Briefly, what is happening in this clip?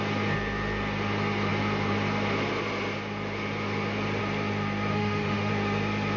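Steady cockpit noise of a Tupolev Tu-22 bomber.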